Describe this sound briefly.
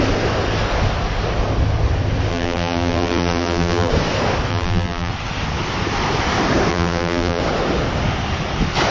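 Ocean surf breaking and washing up on a sandy beach, swelling and easing as each wave comes in. Wind rumbles on the microphone throughout.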